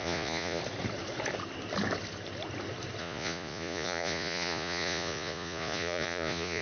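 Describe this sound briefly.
Boat's outboard engines idling with a low steady hum, over wind and water noise, with voices talking at times.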